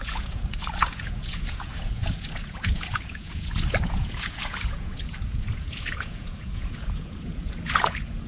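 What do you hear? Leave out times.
Fast-flowing canal water rushing and splashing in irregular little spurts, over a steady low rumble.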